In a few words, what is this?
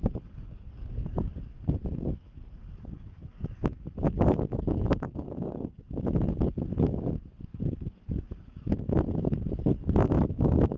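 wind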